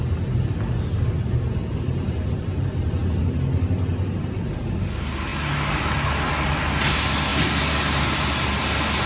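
A steady low rumble with a constant hum, joined about four and a half seconds in by a steady hiss that grows louder and brighter about two seconds later.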